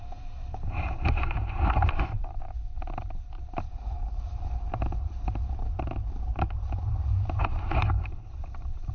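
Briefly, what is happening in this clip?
Wind buffeting the microphone in a steady low rumble.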